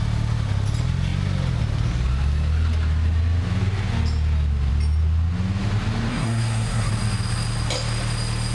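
Off-road trials vehicle's engine running at low revs, its pitch rising and falling several times as it works slowly over a steep bank on its winch rope. About two-thirds of the way in a thin steady high whine joins it, and there is a single sharp click near the end.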